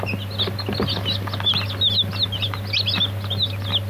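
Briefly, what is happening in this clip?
A large crowd of downy chicks peeping nonstop, many short high-pitched peeps overlapping, over a faint steady low hum.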